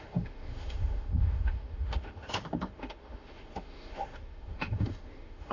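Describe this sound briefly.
Scattered light clicks and knocks as a power inverter is handled and screwed onto its mounting.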